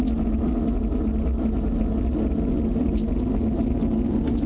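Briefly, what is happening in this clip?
A loud, steady, unexplained rumbling drone with a constant low hum running through it and no breaks. The person hearing it fears it may be a tornado.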